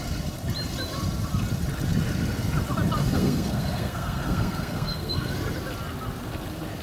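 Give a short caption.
Ducks calling with scattered short quacks over a steady low background rumble, with a few brief high chirps from a small bird.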